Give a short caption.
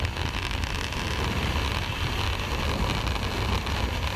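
Freefall wind rushing over a helmet-mounted camera's microphone, a loud, steady rumble with no letup.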